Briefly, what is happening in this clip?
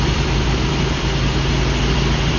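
Helicopter in steady flight, heard from on board: a constant, unchanging drone of rotor and engine.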